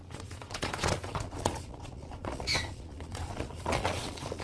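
Crinkling and rustling as a cross-stitch project is handled, made of many small irregular rustles and clicks, with a brief high squeak about halfway through.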